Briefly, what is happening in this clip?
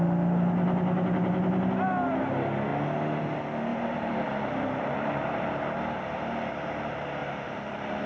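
Turbocharged diesel engine of a John Deere pulling tractor at full throttle dragging a weight-transfer sled.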